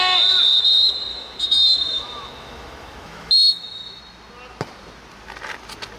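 Referee's whistle blown three times over players' shouts: a blast of about a second, a short one, then a short, loudest blast, stopping play as a player lies down after a challenge. A single sharp knock follows about four and a half seconds in.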